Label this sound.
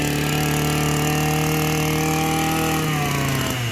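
brush cutter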